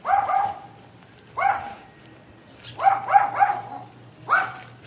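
Dog barking, high-pitched: two barks, a single one, a quick run of three, then one more.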